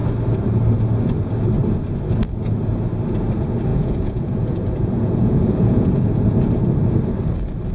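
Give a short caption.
Renault Mégane RS 250's turbocharged 2.0-litre four-cylinder running under way, heard from inside the cabin with tyre and road noise, its note rising and falling as the car accelerates and eases off through the bends.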